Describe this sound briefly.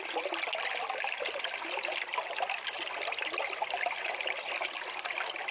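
Small shallow stream trickling and splashing over a low rock step into a pool, a steady unbroken babble of running water.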